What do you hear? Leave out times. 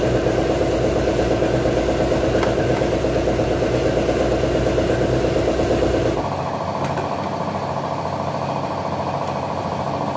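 Steady machinery running, in stretches that change tone abruptly several times.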